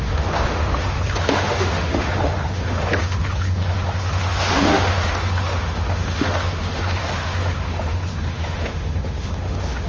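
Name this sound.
sea waves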